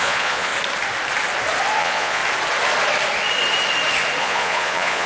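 Large theatre audience applauding steadily.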